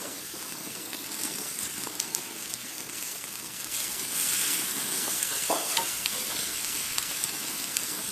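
Freshwater drum fillets sizzling on a hot gas grill, the sizzle growing louder about halfway through as pieces are turned. Light clicks of metal tongs and spatula against the grate.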